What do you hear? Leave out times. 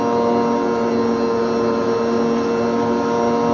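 Electric stand mixer running steadily, its motor giving an even hum with a steady whine, while it mixes mashed baked potato as powdered sugar is spooned in.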